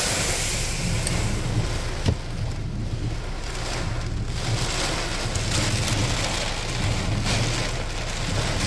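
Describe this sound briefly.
Heavy storm rain pelting a car, heard from inside the cabin, with a fluctuating low rumble of wind and the moving car underneath.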